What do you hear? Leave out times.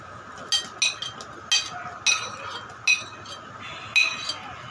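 A metal spoon clinking against an aluminium cooking pot and a plate as food is scooped out: a run of sharp clinks.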